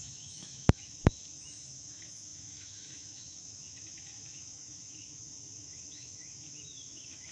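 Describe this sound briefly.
Steady high-pitched drone of an insect chorus in forest.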